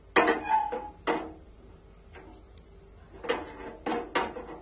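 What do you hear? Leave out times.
Kitchen utensils and dishes clinking and knocking.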